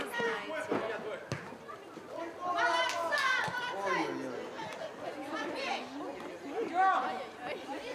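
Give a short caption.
Voices of players and onlookers calling out and chattering across a football pitch.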